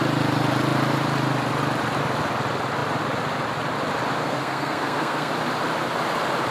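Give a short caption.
Muddy floodwater rushing and churning over a bank in a steady, continuous flow.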